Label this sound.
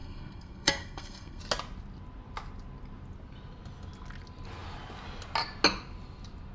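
ladle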